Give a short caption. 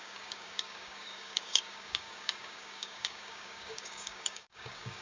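Light, scattered clinks of a metal spoon against a stainless steel plate as steamed momos are set down on it, over a steady faint hiss.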